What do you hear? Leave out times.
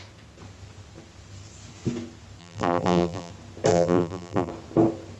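Hand screwdriver turning a screw through a clear plastic mirror clip into the wall, worked by hand so the clip is not over-tightened against the glass.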